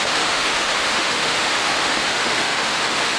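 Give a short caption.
Heavy rain falling steadily.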